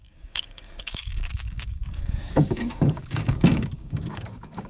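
Small metal clinks from a snap clip and treble hooks as a topwater pencil lure is clipped onto the line and handled, over a steady low wind rumble on the microphone. A louder stretch of low, pitched sounds falls in the middle.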